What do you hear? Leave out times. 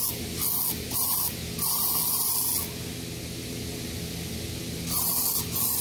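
Aerosol carburetor cleaner sprayed through its straw into a small-engine carburetor's passages: a quick series of short hissing bursts.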